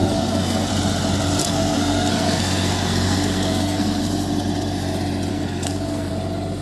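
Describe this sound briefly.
Captain mini tractor's diesel engine running steadily under load while pulling a plough through dry soil.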